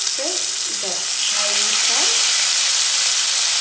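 Marinated chicken pieces sizzling loudly as they fry in hot oil and butter in a pan, the sizzle growing a little denser about one and a half seconds in.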